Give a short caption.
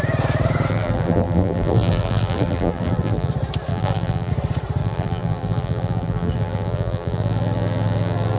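Small motorcycle engine running steadily at low speed along a rough dirt track.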